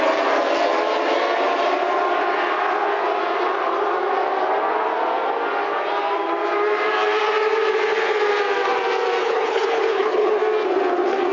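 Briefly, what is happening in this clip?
A pack of Moto2 racing motorcycles at speed, several 600 cc four-stroke engines at once. Their pitch rises and falls as the riders accelerate, change gear and brake for corners.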